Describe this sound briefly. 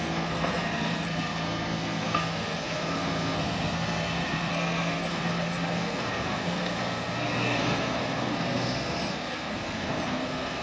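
Heavy machine's engine running.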